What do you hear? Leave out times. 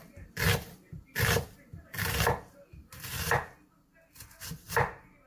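A kitchen knife slicing through an onion onto a thick wooden cutting board.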